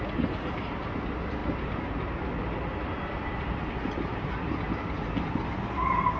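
Distant fireworks heard as a steady low rumble, with a few faint thuds.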